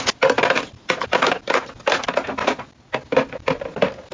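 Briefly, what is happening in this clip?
Close-up clicks, taps and knocks of hard plastic storage bins and containers being handled and set down, with stretches of crinkling from packaging.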